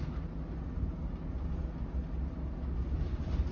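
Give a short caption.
Cabin noise of a 2008 MAN 16.240 Designline bus under way: a steady low diesel-engine and road rumble.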